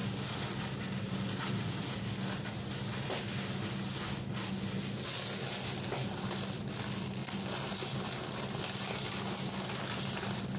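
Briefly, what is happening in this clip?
Soft rustling and crinkling with scattered light taps, as of food and plastic being handled at a kitchen counter.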